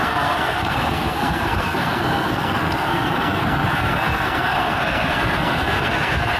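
Steady jet-engine noise from a taxiing American Airlines airliner, with wind buffeting the microphone.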